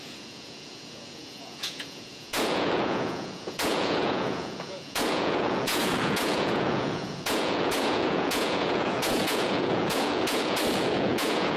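Gunshots in an indoor shooting range, each ringing on in the hall, including a Mossberg shotgun firing slugs. The first shot comes about two seconds in, a few more follow a second or so apart, and from the middle on the shots come in quick succession, some only a third of a second apart.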